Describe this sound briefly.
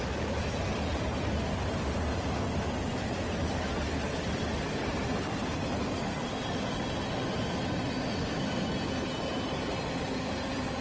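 CSX freight train's covered hoppers and boxcars rolling past close by: a steady, loud rumble and rattle of wheels on rail, with faint high wheel squeals coming and going.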